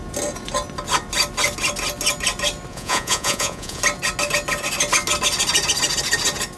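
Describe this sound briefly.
A hand file rasping back and forth across a beryllium-copper ball peen hammer head clamped in a vise. The strokes come in quick runs with short pauses between them.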